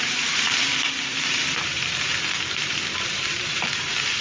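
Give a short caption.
Cabbage, carrot and green pepper stir-frying in a skillet: a steady sizzle as the vegetables cook, with a wooden spoon scraping and knocking against the pan as they are tossed.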